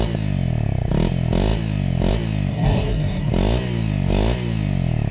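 Honda CRF250L's single-cylinder four-stroke engine with its stock exhaust, revved in a series of quick throttle blips, each rising sharply and dropping back toward idle.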